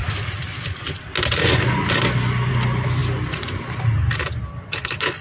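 Coins clinking as they are handled and set down on a glass-topped shop counter while change is counted out: a few sharp clinks about one and a half seconds in, then a quicker run of them near the end.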